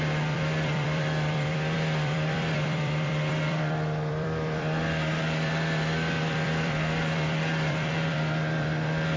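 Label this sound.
snowmobile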